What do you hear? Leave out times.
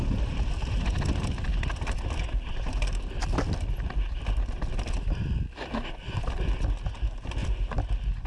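Wind buffeting the microphone of a GoPro Session Hero 5 carried down a downhill mountain-bike course at speed, mixed with tyres running over dirt and rocks and the bike rattling and knocking over bumps.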